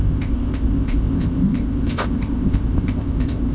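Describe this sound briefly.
Cab of a Siemens Combino tram: steady low rumble and hum.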